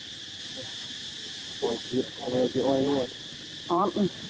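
Steady high chirring of insects. Over it come a few short bursts of a voice, about two, three and four seconds in, the last the loudest.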